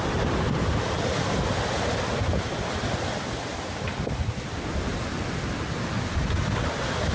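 Rough sea surf: large waves breaking and foam washing up the beach, with gusts of wind buffeting the microphone.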